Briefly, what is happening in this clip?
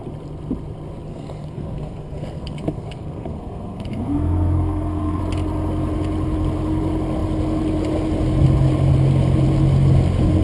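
Yamaha F150 four-stroke outboard motor running steadily at low speed.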